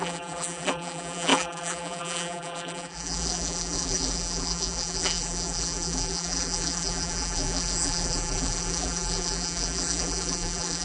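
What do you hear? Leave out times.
A few light clicks and taps of chopsticks on ceramic tableware.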